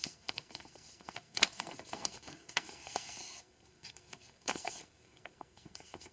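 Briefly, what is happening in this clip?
Paper and packing material rustling and crinkling as the contents of a shipping box, including its packing slip, are handled. The crinkling comes in irregular bursts, busiest for most of the stretch.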